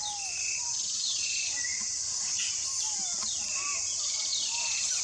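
Forest ambience: a steady high-pitched insect drone, with a bird repeating a falling chirp every second or so and softer bird whistles beneath it.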